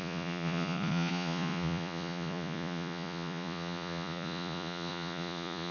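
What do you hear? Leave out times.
Hong Kong double-decker tram running along its tracks, heard from on board.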